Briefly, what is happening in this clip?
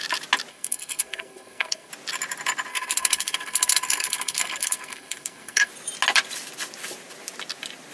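Aluminium jig parts, bolts and hand tools clinking and knocking as the jig is put together by hand: scattered sharp metallic clicks.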